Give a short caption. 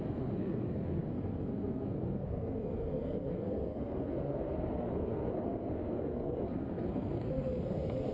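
Steady, loud wind rushing over the microphone of a pole-mounted camera during a tandem paraglider flight.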